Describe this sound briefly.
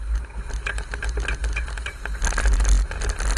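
Water rushing and spraying along the hull of a Gypsy sailing dinghy at speed on a fast reach, with wind buffeting the microphone and scattered small splashes and ticks.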